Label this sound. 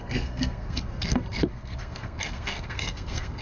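fish scaler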